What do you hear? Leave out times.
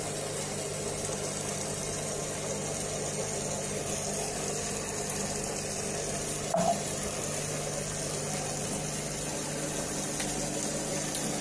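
Aquarium submersible filter running, its outflow jet and air bubbles fizzing in a steady crackling hiss. A few sharp knocks break in.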